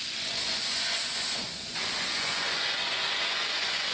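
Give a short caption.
CNC plasma cutter's torch hissing steadily as the arc cuts through steel sheet.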